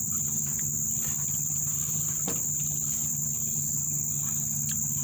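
Insects chirring in a steady, continuous high-pitched drone, with a couple of faint clicks.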